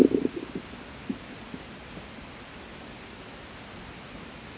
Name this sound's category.
Sound effects > Human sounds and actions